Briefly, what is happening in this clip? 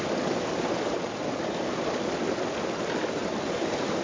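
Small waterfall pouring into a shallow river pool: a steady, even rush of splashing water.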